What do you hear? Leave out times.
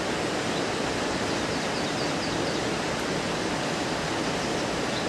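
Steady, even rush of a mountain river's flowing water, unchanging throughout.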